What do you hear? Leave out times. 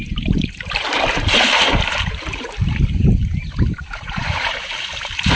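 Shallow water splashing and sloshing in irregular bursts as people wade through it carrying bamboo polo fish traps.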